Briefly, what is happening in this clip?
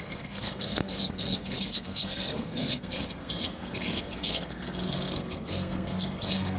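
Edible-nest swiftlets' calls: a dense, continuous stream of rapid high chirps and twitters.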